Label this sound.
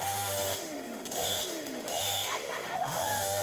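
chainsaw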